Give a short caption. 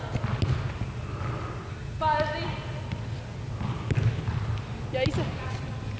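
Soccer ball struck by passes on artificial turf.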